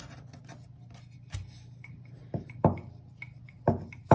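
Wooden rolling pin rolling out a ball of dumpling dough on a wooden tabletop: soft rubbing, with about five sharp wooden knocks as the pin strikes the table, the loudest near the end. A low steady hum runs underneath.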